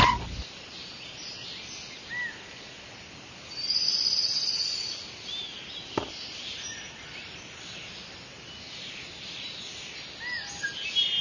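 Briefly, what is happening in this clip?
Tractor engine running steadily.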